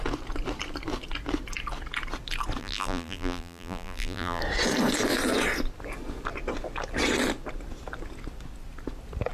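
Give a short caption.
Close, wet mouth sounds of a person biting and chewing soft braised pork belly in chili oil, with many short sharp smacks and clicks.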